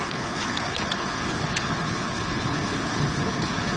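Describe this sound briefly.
Thunder rolling on continuously as a low, steady roar, with a faint steady hum underneath. A few sharp clicks come through.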